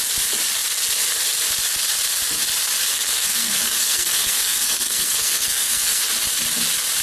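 Pieces of beef tenderloin searing in hot oil in a wok: a steady sizzle with scattered crackles as the meat is left to brown on one side.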